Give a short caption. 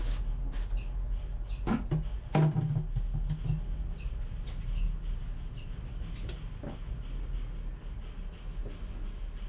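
A blue plastic jerrycan and its screw cap handled by hand.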